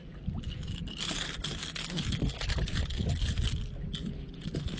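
A small spotted bass is reeled in and swung aboard a bass boat, splashing and thrashing at the surface in a burst of crackling splashes. Two heavy thumps follow, about halfway through, as it lands and flops on the deck.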